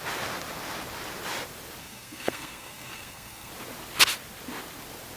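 A small topwater plug twitched on the water surface, giving short sharp pops, the loudest about three and a half seconds in, between soft rustles of a nylon down jacket.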